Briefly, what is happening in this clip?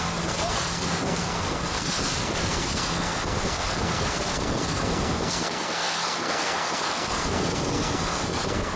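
Wind buffeting the microphone over the rush and slap of choppy sea water beside a moving boat.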